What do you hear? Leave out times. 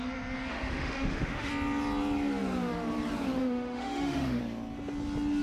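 Racing car engines at full throttle, an orange Mini among them, their pitch repeatedly climbing and dropping with gear changes as the cars run down the straight past the listener.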